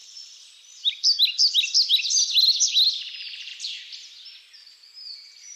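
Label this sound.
bird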